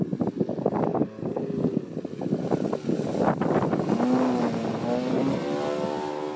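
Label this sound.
model airplane engine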